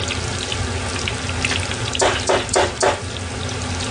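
Chicken karaage deep-frying in a pot of oil, a steady crackling sizzle with a few louder pops in quick succession a little past the middle. The chicken is still frying hard and not yet crisp.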